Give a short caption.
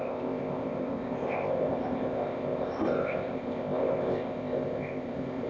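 London Underground 1972 tube stock train running through a tunnel, heard from inside the carriage.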